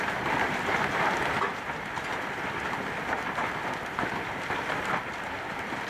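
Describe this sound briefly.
Large hailstones, about an inch across, falling steadily on grass and a stone path: a dense, even hiss made of countless small impacts.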